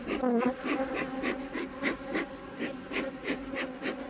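Honeybees buzzing around a hive in a steady hum, with a bee's pitch bending as it flies close past about half a second in. A series of light clicks runs through the hum.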